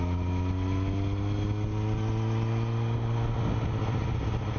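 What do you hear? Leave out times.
Kawasaki ZX-14R's inline-four engine through a Yoshimura R77 exhaust, heard close to the silencer under way. The note climbs slowly in pitch several times and falls back between climbs, with a steady rush of wind and road noise underneath.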